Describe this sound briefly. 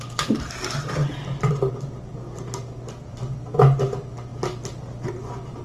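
Scattered light clicks, rustles and small knocks of packaging and kit items being handled.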